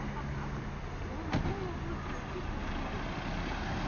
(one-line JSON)
{"title": "Magdalenski park, Slovenia - corners for one minute", "date": "2012-08-08 15:34:00", "description": "one minute for this corner - jezdarska ulica and žitna ulica", "latitude": "46.55", "longitude": "15.64", "altitude": "280", "timezone": "Europe/Ljubljana"}